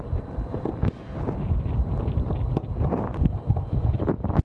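Handling noise from a motherboard being worked on an open-frame aluminium test bench: rubbing and shuffling with a few light clicks and knocks. It cuts off abruptly just before the end.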